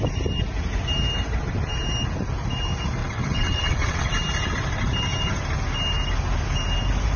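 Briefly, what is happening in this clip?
Heavy diesel machinery running steadily.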